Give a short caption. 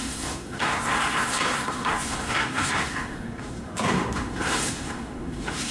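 Sheets of paper rustling and shuffling as they are handled on a heat press platen.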